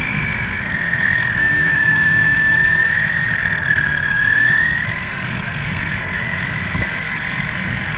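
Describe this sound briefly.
Electric motor of a Helion Animus 18SC RC short-course truck whining, its pitch rising and falling with speed, over a steady low rumble.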